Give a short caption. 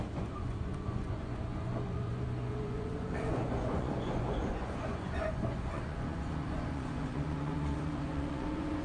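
Onboard running sound of a JR 205 series electric commuter train's externally-fanned traction motor, its whine rising in pitch as the train accelerates, over steady wheel and track rumble.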